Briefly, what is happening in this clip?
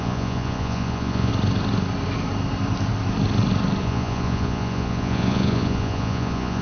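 A domestic long-haired cat purring steadily and contentedly close to the microphone.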